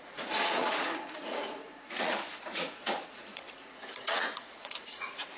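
Rummaging through an open refrigerator: containers and items shifted about, with a rustling shuffle near the start and a run of sharp knocks and clatters, the loudest about two seconds in and just after four seconds.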